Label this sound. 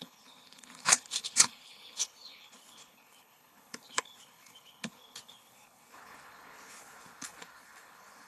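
air rifle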